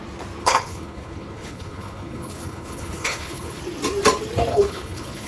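Stainless steel pots, lid and ladle clanking by a kitchen sink: several sharp metallic knocks, the loudest about four seconds in, over tap water running into a steel pot.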